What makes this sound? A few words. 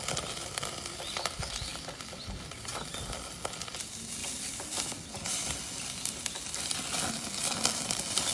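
sizzling meat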